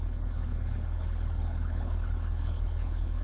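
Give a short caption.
Narrowboat engine running steadily under way: an even low rumble with a fast, regular pulse.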